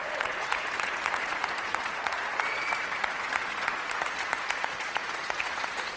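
Audience applauding: a dense, steady clatter of many hands clapping.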